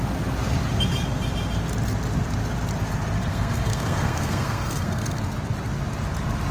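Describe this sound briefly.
A moving vehicle heard from inside its cabin: steady engine hum and road noise, with surrounding traffic.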